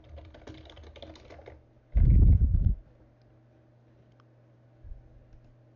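Rapid light clicking for about two seconds, then a short, loud, low-pitched burst, over a faint steady low hum.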